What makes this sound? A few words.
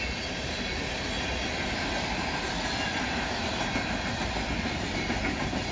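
freight train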